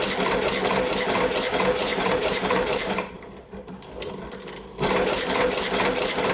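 China leather shoe patcher, a walking-foot sewing machine driven by a servomotor, stitching through three layers of nylon webbing 3/8 inch thick with rapid needle strokes. It stops for under two seconds about three seconds in, then starts again abruptly.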